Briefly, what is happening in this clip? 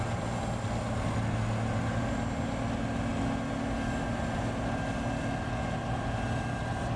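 New Holland 8070 combine harvester running steadily while cutting and threshing rice: an even, continuous engine drone with machinery noise over it.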